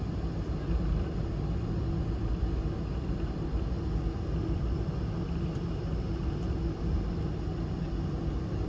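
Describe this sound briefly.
Cabin noise inside a Boeing 747-400 taxiing: a steady low rumble from its four engines at taxi power and the rolling airframe.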